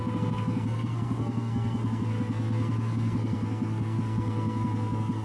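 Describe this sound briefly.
Diesel engine of a Cat 307.5 amphibious excavator running steadily at working speed, its pitch dipping briefly now and then as the machine works.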